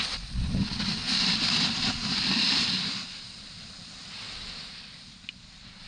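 A snowboard sliding and carving across packed snow, its scraping hiss swelling with each turn, mixed with wind buffeting the microphone. It is louder for the first half and eases off about halfway through.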